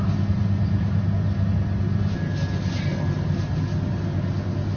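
A steady low mechanical hum, even and unbroken.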